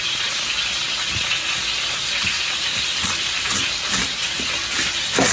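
Chicken thighs frying in a cast iron skillet, a steady sizzle. A knife cutting through a head of garlic knocks on a wooden cutting board a couple of times, loudest near the end.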